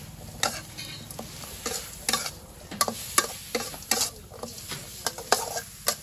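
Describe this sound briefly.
Metal spatula scraping and clacking against a metal wok as a dry stir-fry of dove meat is turned over, with the food sizzling underneath.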